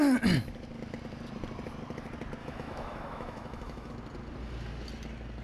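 Yamaha RX-King two-stroke single-cylinder motorcycle engine: a brief loud rev falling away in pitch at the start, then running steadily at low revs as the bike rolls slowly to a stop.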